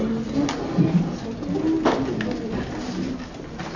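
Low, indistinct chatter and vocal noises from an audience of children in a hall, with a few scattered knocks and rustles.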